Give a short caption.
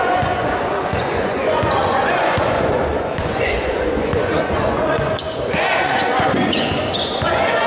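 Basketball dribbled on a hardwood gym floor, a run of sharp bounces, under indistinct shouts and chatter from players and spectators that echo through the hall.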